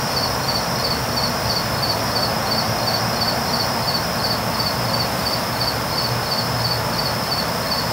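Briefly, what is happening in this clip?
Crickets chirping: a steady high-pitched trill pulsing at a rapid, even rate, over a faint hiss.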